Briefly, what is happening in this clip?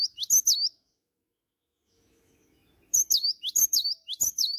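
Cinereous tit (gelatik batu) singing: bursts of four or five quick, sharp whistled notes, each falling in pitch.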